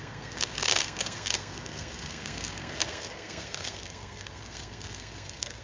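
Plastic bubble wrap and packing tape crinkling and crackling as a wrapped parcel is handled and pulled open. The sharpest crackles come about half a second in.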